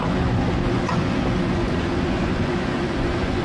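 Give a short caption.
Small metallic clicks and clinks of a T-handle Allen key working bolts and a metal bracket on a car's inner fender, spaced irregularly over a steady background hum.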